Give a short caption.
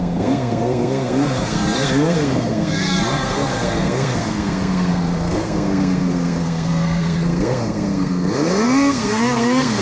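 Two-stroke mountain snowmobile engine heard from on board, revved up and down over and over as the rider blips the throttle through deep powder.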